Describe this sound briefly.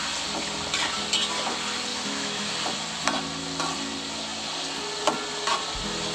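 Chicken livers and gizzards sizzling steadily as they fry in hot oil in a metal wok.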